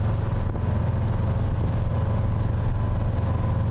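Cruise boat's engine running steadily under way, a constant low drone.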